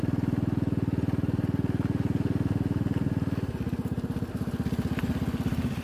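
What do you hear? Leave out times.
Motorcycle engine running steadily as it is ridden along a dirt track.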